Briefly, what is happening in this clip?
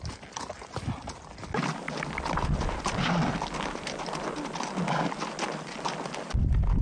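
Haflinger horses walking on a gravel track, their hooves clip-clopping in a steady rhythm, heard from the saddle.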